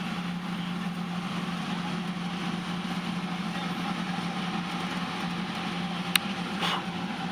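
Diesel passenger train's engine running at idle, a steady low hum. Two sharp clicks about six seconds in, and a brief hiss just after.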